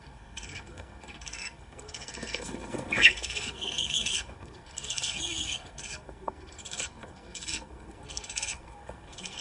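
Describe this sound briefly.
Budgerigars chirping in their cage.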